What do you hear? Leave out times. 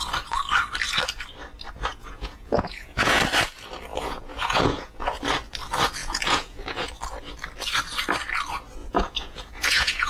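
A person biting and chewing a frozen block of coloured ice: a continuous run of irregular crunches, with a few louder bites as pieces break off.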